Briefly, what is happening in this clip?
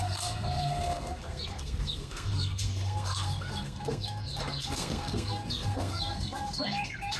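Zebra doves cooing from their aviaries: repeated runs of short, quick coo notes, several birds overlapping.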